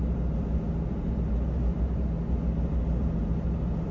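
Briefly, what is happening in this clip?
Truck driving at road speed, heard from inside the cab: a steady low rumble of engine and tyre noise with a faint steady hum.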